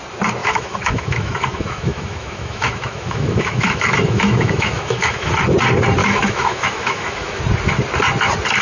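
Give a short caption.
A Labrador retriever playing with a plastic bucket: irregular knocks and scrapes as the bucket is carried, bumped and dragged over grass, with the dog panting.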